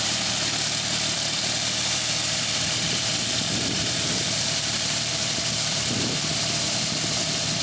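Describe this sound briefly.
John Deere 5050D tractor's three-cylinder diesel engine running steadily under load while it pulls a rotary tiller through flooded paddy mud.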